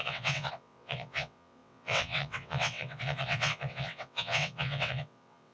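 Rapid keystrokes on a computer keyboard typing a short line of text, in two quick runs with a pause of about a second between them.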